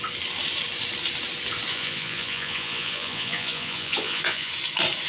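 Ground masala paste frying in oil in a pan, a steady sizzle with small crackles, as chopped tomatoes go in. A few sharp knocks near the end.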